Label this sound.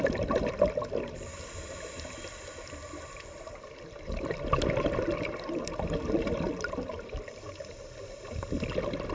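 scuba bubbles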